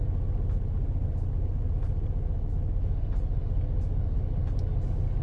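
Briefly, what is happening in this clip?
Freightliner Cascadia's diesel engine idling steadily, a low rumble heard from inside the cab.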